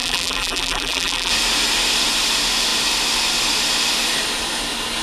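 Heat gun blowing a steady rush of hot air onto a flux-covered chip on an SSD circuit board, heating the solder so the burnt DC-DC converter chip can be lifted off.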